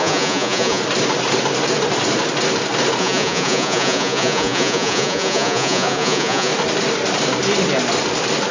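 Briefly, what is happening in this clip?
Three-axis toilet brush tufting machine running.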